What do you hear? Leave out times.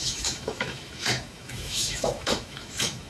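Light, irregular taps and clicks of oracle cards being turned over and laid down on a card board.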